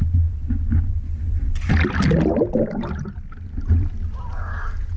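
A child jumping into a swimming pool: a loud splash about two seconds in, then water churning and sloshing close to the camera over a steady low rumble.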